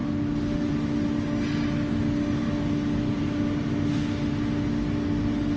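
Automatic corrugated cardboard baler running: a steady machine hum with two low tones, and a soft hiss that swells briefly twice.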